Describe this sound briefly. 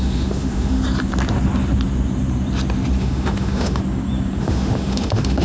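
Plastic display-book sleeves rustling and clicking as the pages are handled and turned.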